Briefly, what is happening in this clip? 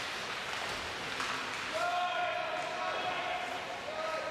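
Ice hockey play in an arena.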